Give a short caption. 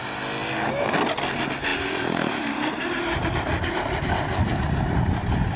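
Electric RC truck's brushless motor whining at full throttle as the truck skims across a pond on its tyres, with a hiss of water spray.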